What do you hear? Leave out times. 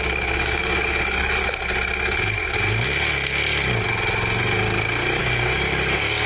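Yamaha YFZ 450R quad's single-cylinder four-stroke engine running hard as it is ridden, heard close up from the rear grab bar. The revs rise and fall repeatedly.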